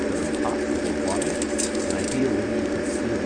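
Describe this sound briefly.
Light rustling and crinkling from hands handling cotton balls, small vinyl tubing pieces and a paper seed packet, in scattered short bursts over a steady low hum.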